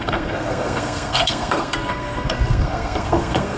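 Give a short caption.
Irregular metallic clicks and light taps as needle-nose pliers work a small steel lock pin into a hole in a power weeder's steel bracket.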